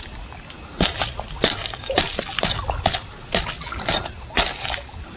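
About ten sharp knocks on dry ground, roughly two a second, starting about half a second in.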